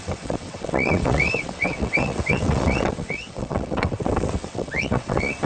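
Rushing white water of a boat's bow wave along the hull, with wind on the microphone. Over it comes a run of short, high whistled chirps, each rising then falling, about three a second, starting about half a second in and coming again near the end.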